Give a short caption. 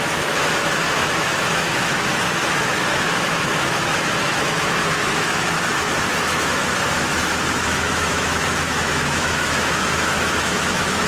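Maxxi Bimo Xtreme 2.0 L combine harvester running steadily while harvesting rice.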